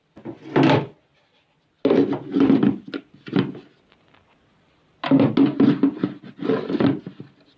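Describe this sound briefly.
Kitchen cookware and utensils being handled.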